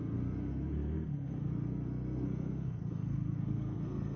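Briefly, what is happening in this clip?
Motorcycle engine running steadily while riding.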